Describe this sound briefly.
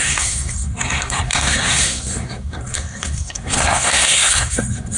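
A square sheet of origami paper rustling and scraping on a tabletop as it is folded in half into a triangle, creased with the fingers, and opened out flat again.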